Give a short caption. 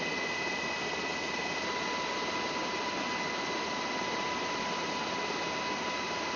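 UH-60 Black Hawk helicopter running.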